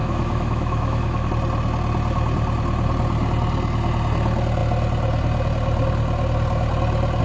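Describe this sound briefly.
JCB 3DX backhoe loader's diesel engine running steadily under load while it pulls a trolley stuck in river mud.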